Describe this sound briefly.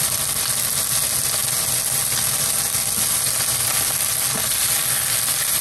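Bite-sized chicken thigh pieces sizzling steadily in hot oil in a frying pan.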